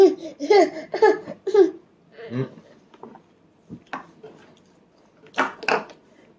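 A toddler's voice babbling and giggling in short, bending syllables for about three seconds, then a few soft clicks and mouth smacks.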